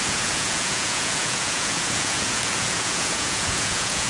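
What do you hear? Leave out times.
Wood campfire burning with a steady hiss, with sharp crackles and pops now and then. A few dull knocks come as the burning wood is stirred with a stick.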